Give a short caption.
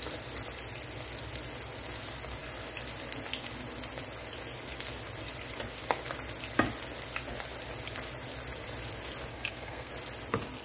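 Battered cauliflower florets frying in hot oil in a pan: a steady sizzle with small crackles.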